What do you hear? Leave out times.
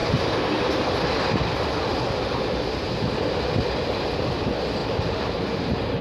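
Train running at speed, heard from inside a coach at the window: a loud, steady rumble and rattle of the wheels on the rails.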